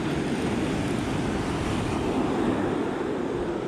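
Steady low rumble of wind buffeting the microphone, mixed with the wash of breaking surf.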